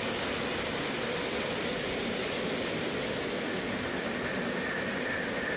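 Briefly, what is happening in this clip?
O gauge three-rail model train, a streamlined New York Central steam locomotive with stainless passenger cars, rolling past close by.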